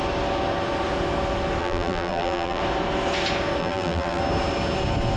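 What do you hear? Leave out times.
Steady drone of heavy crane machinery: several held tones over a rushing noise.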